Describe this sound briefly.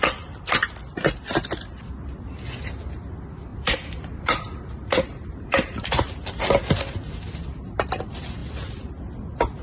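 A wooden baton striking the spine of a knife set in an upright stick, batoning it to split kindling.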